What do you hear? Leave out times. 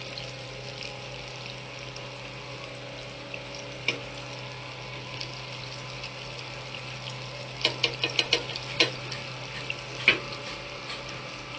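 Batter-coated chicken wings deep-frying in a pan of hot oil: a steady sizzle of bubbling oil with small crackles over a low steady hum.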